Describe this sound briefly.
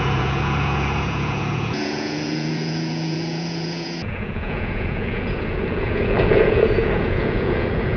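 Heavy truck engines running and labouring on a steep winding road.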